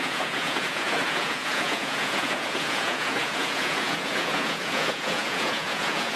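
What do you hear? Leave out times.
Heavy hailstorm: hailstones and rain pelting down in a dense, steady clatter of countless small impacts on ground, roofs and road.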